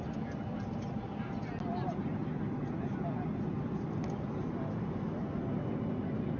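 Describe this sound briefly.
Steady cabin noise of a jet airliner in flight, heard inside the cabin: a loud, even rumble of engines and rushing air.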